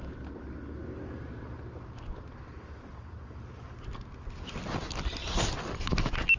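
A steady low rumble of wind buffeting the microphone on an open boat. From about four and a half seconds in come a couple of seconds of rustling and knocking close to the microphone.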